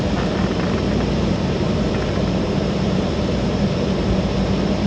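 A steady low rumble of outdoor background noise, with a constant low hum in it and no separate events.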